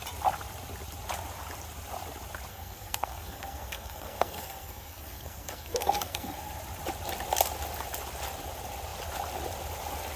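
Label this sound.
flowing water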